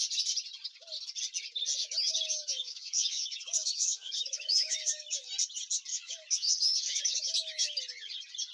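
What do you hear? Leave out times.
A flock of budgerigars chattering and chirping without pause, high and dense.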